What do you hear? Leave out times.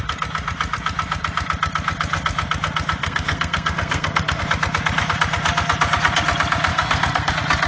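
Two-wheel walking tractor's single-cylinder diesel engine chugging steadily as it pulls a plough through a rice paddy.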